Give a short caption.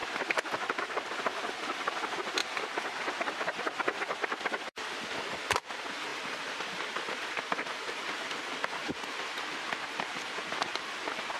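Jambolan plums rattling in a clear plastic container as it is shaken: a dense run of small clicks over a steady rain-like hiss.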